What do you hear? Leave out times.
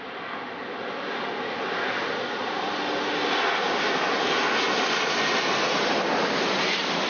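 Twin-engine jet airliner passing low overhead on its landing approach.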